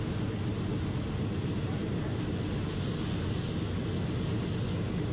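Steady running noise inside a passenger carriage of a moving train with its windows open: the low rumble of wheels on the rails and the rush of air through the windows, with no change in level.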